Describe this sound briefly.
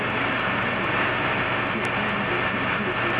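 Computer microphone recording of a quiet room: a loud, steady hiss and rumble with a low hum, cut off above about 4 kHz.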